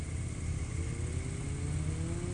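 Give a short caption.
Harley-Davidson touring motorcycle's V-twin engine running under way at road speed, a steady low rumble.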